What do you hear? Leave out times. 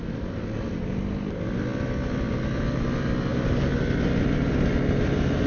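Yamaha scooter's single-cylinder engine pulling under throttle, with wind rushing past the rider.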